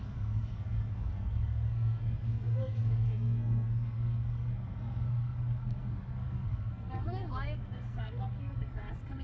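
Steady low rumble of a motor vehicle on the nearby street, loudest in the first half, with indistinct voices in the second half.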